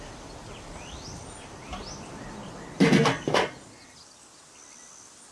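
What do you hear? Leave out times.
Lid of a Weber Performer kettle grill closed onto the bowl.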